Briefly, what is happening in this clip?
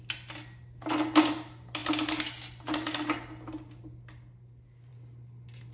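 Coin mechanism of a vintage Acorn nickel gumball machine being turned by hand: runs of metal ratcheting clicks in several bursts.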